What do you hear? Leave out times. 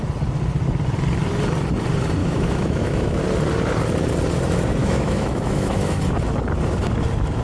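Motobi Evo 200 motorcycle riding along a road: steady wind rush over the microphone with the engine running underneath.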